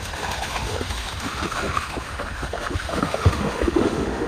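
Dogs splashing through a shallow muddy ditch, their paws churning the water in quick, irregular splashes.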